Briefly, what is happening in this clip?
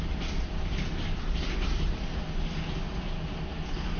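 Scania single-deck bus under way, heard from inside the passenger saloon: a steady low engine drone with road noise and occasional knocks.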